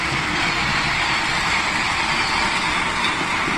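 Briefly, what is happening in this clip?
Märklin model trains running around a layout: a steady whirr and rattle of small motors and metal wheels rolling on the track.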